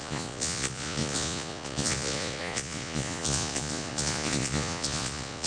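Basketballs bouncing on a sports-hall floor: irregular sharp thuds, often more than one a second, from several balls being dribbled and shot.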